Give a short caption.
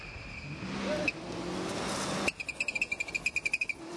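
Rally cars at full throttle on gravel forest stages, engines revving up and dropping through gear changes as they slide past. The sound changes abruptly several times from one car to the next.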